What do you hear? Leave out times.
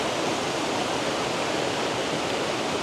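Rushing water of a forest stream, a steady, even noise that does not let up.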